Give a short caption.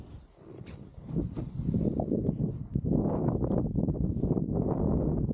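Snowboard sliding and carving through soft fresh snow, a rough scraping rush mixed with wind on the microphone.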